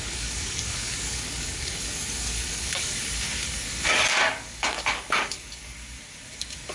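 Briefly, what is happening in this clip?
Metal tongs scraping and clattering against a gas grill's grate.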